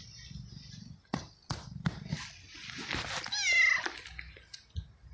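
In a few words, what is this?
cat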